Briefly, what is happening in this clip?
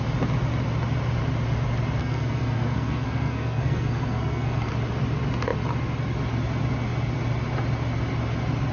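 Clay Adams DYNAC benchtop centrifuge: a low steady hum.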